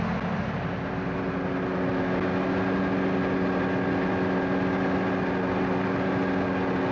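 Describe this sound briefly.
Heavy farm machinery running steadily: first a tractor hauling a silage trailer through deep mud with a low engine drone.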